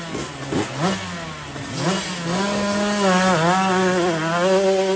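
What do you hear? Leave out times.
125cc dirt bike engine blipped in a few sharp revs.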